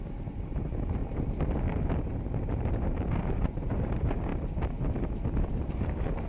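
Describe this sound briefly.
Small fishing boat's engine running steadily at sea, with a constant hum and wind buffeting the microphone.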